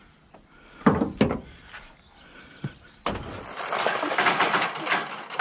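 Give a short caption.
Thumps and knocks from a Yamaha Banshee ATV being shoved and settled in a pickup truck bed.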